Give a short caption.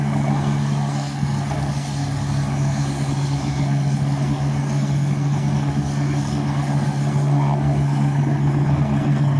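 Agusta A109 air-ambulance helicopter's turbines and main rotor running at take-off power, with a steady low hum and a high turbine whine.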